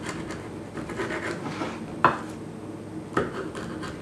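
Kitchen knife cutting through a pineapple slice's rind on a plastic cutting board: a run of scratchy sawing strokes, with two sharp knocks about two seconds in and a second later.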